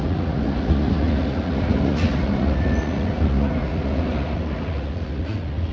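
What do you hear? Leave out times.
Diesel engine of a truck-mounted crane running steadily.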